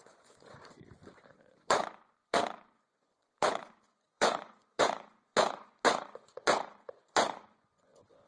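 Handgun fired nine times, each a sharp report with a short echo off the berm. Two shots come about two seconds in, then after a pause of about a second, seven more follow at roughly half-second intervals.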